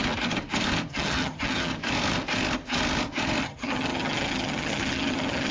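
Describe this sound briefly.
Ridgid cordless impact driver running a socket on an upper strut-mount nut on the front strut tower: a quick run of short trigger bursts.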